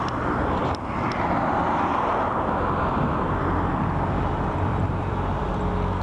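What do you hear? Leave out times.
Car engine running steadily with tyre and road noise, as heard from a moving car.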